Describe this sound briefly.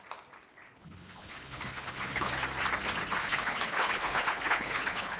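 Audience applauding in two stretches.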